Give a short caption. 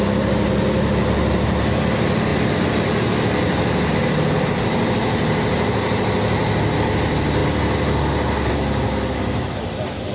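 Scania 113M 320 truck's inline-six diesel running under a heavy load, a crawler crane on a dolly trailer.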